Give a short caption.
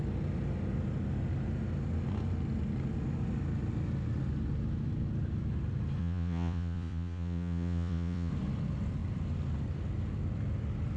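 ATV engine running as the quad rides along a dirt trail, a steady low drone heard from on board, its note rising and falling a little as the throttle changes.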